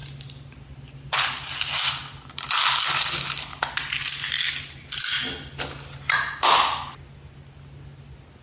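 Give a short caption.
Hands handling small plastic slime containers.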